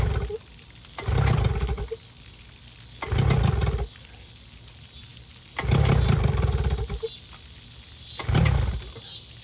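Hangkai 12 hp two-stroke outboard being pull-started by its recoil rope: five hard pulls about two seconds apart, each turning the engine over briefly without it catching. A steady hiss of running water lies underneath.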